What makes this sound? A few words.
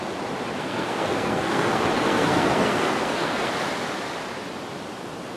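ocean waves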